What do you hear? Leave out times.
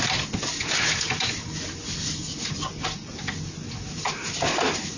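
Electric home sewing machine with cotton fabric being fed under the needle.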